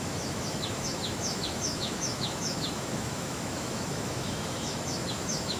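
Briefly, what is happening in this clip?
Waterfall's steady rush of water.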